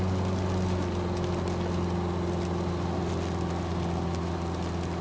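Steady drone of a Peugeot 504's engine at an even cruising speed, heard inside the cabin, over a constant hiss of tyres on the rain-soaked road.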